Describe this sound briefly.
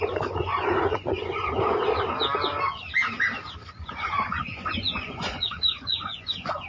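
Many newly hatched Muscovy ducklings peeping continuously in a crowd of high, rapid chirps, with a few sharp knocks from the wooden nest boxes being handled.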